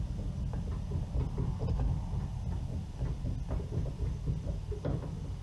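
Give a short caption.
Irregular clicks and knocks of a screwdriver and hands at a plastic Scotty mount base on a kayak's plastic deck, as self-tapping screws are turned in by hand. A steady low hum runs underneath.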